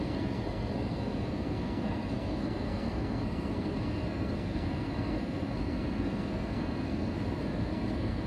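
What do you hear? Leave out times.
Cabin noise of an easyJet Airbus A320-family airliner climbing after takeoff: a steady rumble and rush of air from the jet engines, with several steady whining tones on top.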